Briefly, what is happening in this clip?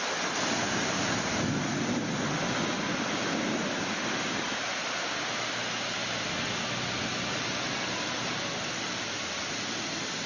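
Surf washing onto a sandy beach in a steady hiss, with wind rumbling on the microphone in gusts.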